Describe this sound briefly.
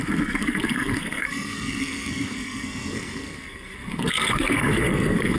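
Scuba diver breathing through a regulator underwater.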